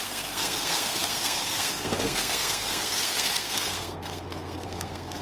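Thin clear plastic bag liner crinkling and rustling as it is pulled open inside a cardboard box. It stops about three and a half seconds in, leaving a steady low machine hum.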